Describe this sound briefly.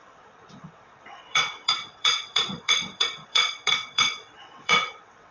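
A spoon clinking against the side of a glass mixing bowl as guacamole is scraped down from the sides, each strike ringing briefly.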